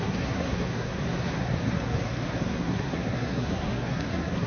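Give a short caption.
Steady wind buffeting and the wash of the sea heard from a large ship's deck, with a constant low rumble and no change in level.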